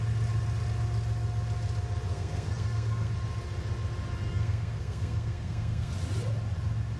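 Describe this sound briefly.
A CSX freight train passing close.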